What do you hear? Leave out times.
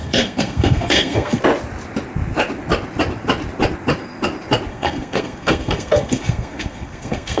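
Large tailor's shears cutting along a pattern edge.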